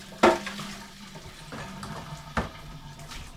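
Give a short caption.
Dishes clattering: several separate knocks.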